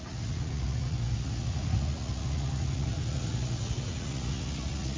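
An engine idling steadily with a low hum and a constant hiss over it, most likely a moored fishing boat's engine or generator running at the dock.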